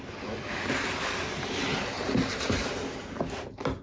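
White plastic plant trays and black nursery pots being shifted and straightened on a wooden tabletop: a steady rustling scrape with a few light plastic knocks in the second half.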